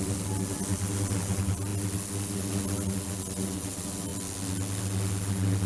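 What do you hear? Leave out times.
Steady electric hum of a small motor-driven circulation pump and ultrasonic equipment running on a water tank.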